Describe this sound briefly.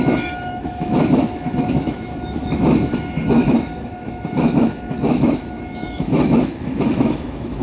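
Netaji Superfast Express train running: a steady rhythmic clatter of wheels over rail joints.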